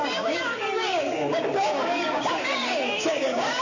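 Several people talking over one another in overlapping chatter.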